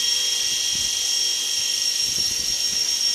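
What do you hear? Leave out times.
Electric tandem-rotor model helicopter with two T-Rex 550 rotor heads spinning up from rest.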